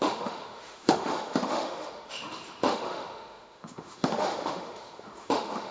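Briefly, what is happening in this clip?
Tennis balls struck by rackets and bouncing on an indoor hard court in a baseline rally.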